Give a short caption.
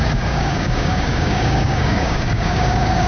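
Go-kart engines running hard, heard from onboard the kart. The engine note rises several times as the kart accelerates out of corners, over a constant low rumble.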